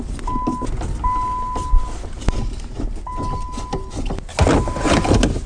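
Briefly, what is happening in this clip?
Clicks, taps and rustling of hands and a screwdriver refitting plastic trim under a car's dash, with two louder knocks late on. A thin, high steady tone starts and stops several times.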